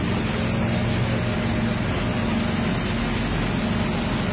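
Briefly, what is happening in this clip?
Backhoe's diesel engine running steadily under a dense, even hiss.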